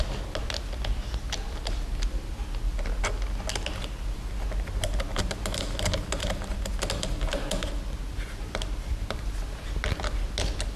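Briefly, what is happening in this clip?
Small plastic and metal clicks and scrapes as handlebar switch-unit parts are fitted by hand and the clamp screws are turned with a hand driver.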